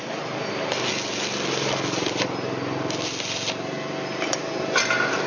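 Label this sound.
welding arc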